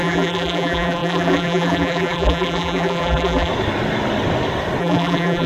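Water pouring over a concrete spillway weir, a steady, continuous rushing. The spillway is running full after days of rain.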